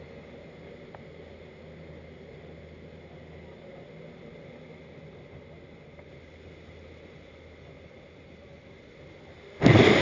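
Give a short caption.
Steady drone of a jump plane's engines heard inside the cabin with the rear door open.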